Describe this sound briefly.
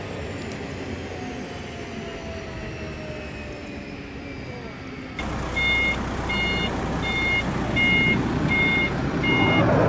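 Turbofan jet engine of an RQ-4D unmanned surveillance aircraft running through its landing and rollout, with a steady roar and a whine that falls in pitch.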